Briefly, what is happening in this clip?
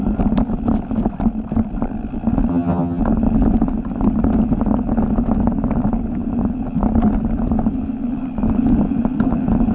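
Mountain bike riding fast down a dirt forest trail: a steady rumble of knobby tyres over dirt and roots, with many small rattles and knocks from the bike.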